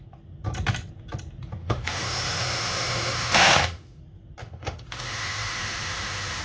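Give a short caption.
Cordless power driver running in about six short bursts, driving the long screws back into the Xbox Series X's metal chassis. Its whine rises as it spins up, and each run ends in a brief louder spike.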